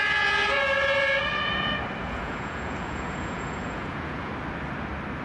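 Two-tone siren of a German fire engine (HLF rescue pumper) pulling away, stepping back and forth between two pitches. It cuts off about one and a half seconds in, leaving a steady, quieter rumble of road and traffic noise.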